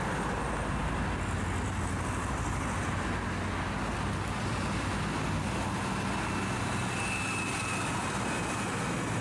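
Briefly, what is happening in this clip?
Steady roadside traffic: small motorcycle and scooter engines mixed with cars and pickup trucks passing close by. The engine sounds rise and fade as vehicles go past.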